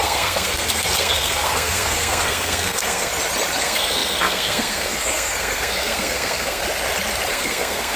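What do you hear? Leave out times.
Shallow rocky stream running and trickling, with a scattering of light taps and small splashes as feet and hands move through the water.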